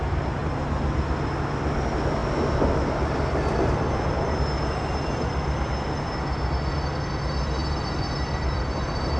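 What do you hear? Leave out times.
A passenger train hauled by F-unit diesel locomotives running slowly on curved track, with a steady low engine drone and a rolling rumble that grows slowly louder as it approaches.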